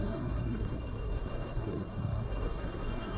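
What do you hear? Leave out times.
Motorcycle riding at road speed: a steady engine rumble mixed with wind rushing over the helmet or camera.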